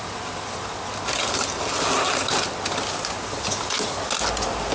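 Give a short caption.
Wicker storage box knocking and rustling as a cat inside pushes at the lid and another cat shifts on top of it: a few scattered sharp knocks and creaks, the loudest two close together a little after the midpoint.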